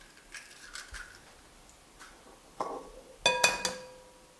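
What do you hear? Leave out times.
Light clinks on glassware.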